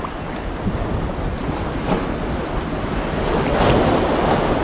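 Sea waves washing against the jetty rocks, with wind buffeting the microphone; the wash swells louder about four seconds in.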